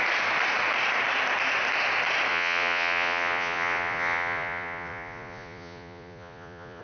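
Spectators applauding a won point, steady at first, then dying away about four and a half seconds in.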